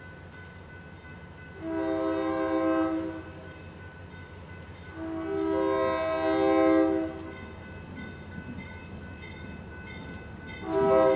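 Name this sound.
train horn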